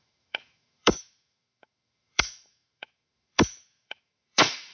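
A claw hammer strikes a steel hatchet head repeatedly, hard metal-on-metal blows about every second with a short ring, mixed with lighter taps. The last and loudest blow, near the end, is a sharp crack with a longer tail: the tiny packet of potassium chlorate and aluminium flash powder finally going off under impact.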